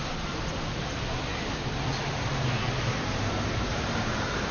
Lexington Ave, New York, NY, USA - Escaping MTA
Exiting Lexington Ave/59 street subway station.
Zoom H6